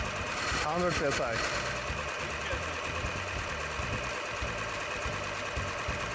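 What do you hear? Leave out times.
3D-printed six-cylinder radial air compressor, driven by an electric motor, running steadily under load as it pumps a bottle up to high pressure, near 10 bar.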